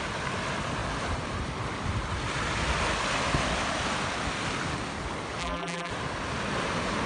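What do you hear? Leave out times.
Sea surf washing over a flat rock shelf at the water's edge.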